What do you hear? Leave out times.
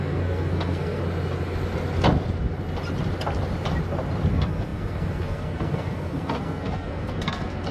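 Diesel engine of a tracked rock drill rig running steadily with a deep hum as the machine crawls slowly onto a steel trailer deck.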